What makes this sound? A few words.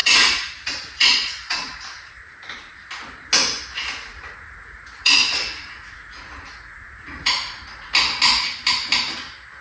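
metal tools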